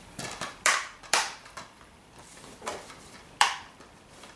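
Blue plastic Blu-ray case being handled and closed: a string of sharp plastic clicks and knocks, the loudest about a second in, again half a second later, and a strong single snap near the end.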